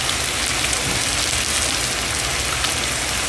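Tilapia fillets and diced bell peppers sizzling in a frying pan: a steady hiss with faint scattered crackles.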